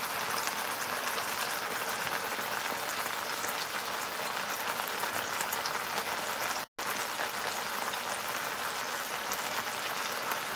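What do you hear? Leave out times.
Bacon-wrapped pork tenderloin sizzling steadily in hot oil in a steel pan, a dense, even crackle of frying fat.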